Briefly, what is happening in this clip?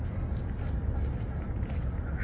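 A crow cawing.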